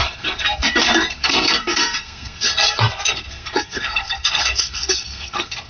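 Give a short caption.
Plastic air-cleaner cover being handled and pressed onto an excavator's air filter housing: scattered clicks, taps and knocks of plastic on the housing.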